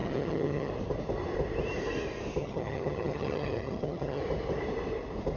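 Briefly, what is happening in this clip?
A train passing close by, its noise thick with rapid clatter.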